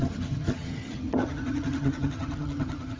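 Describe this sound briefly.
Black felt-tip marker rubbing and scratching across paper as it colours in.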